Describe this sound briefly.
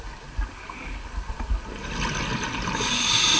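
Scuba diver breathing through a regulator underwater.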